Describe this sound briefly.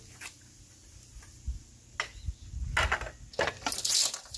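Handling of a tape measure and a cordless circular saw on a pine board while measuring for a cut.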